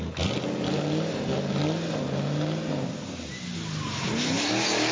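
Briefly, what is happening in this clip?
Rally cars passing one after another at full throttle, engines revving hard up and down through the gears, with tyre squeal. The first is a Ford Mustang rally car.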